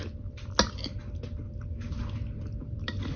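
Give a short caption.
Close-up chewing and crunching of roast pork and rice.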